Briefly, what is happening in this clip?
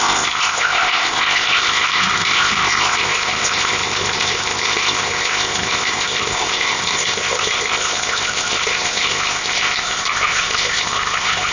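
Nissan Navara NP300's 2.3-litre twin-turbo four-cylinder diesel engine idling steadily.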